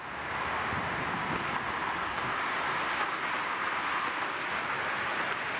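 Steady city street traffic noise, a continuous wash of passing cars, fading in at the start.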